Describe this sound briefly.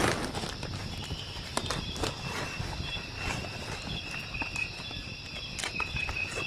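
Insects trilling steadily in high, pulsing tones, with a wood campfire crackling in small clicks.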